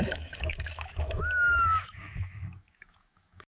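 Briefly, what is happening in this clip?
Water sloshing and gurgling around an underwater camera, with many scattered clicks and knocks.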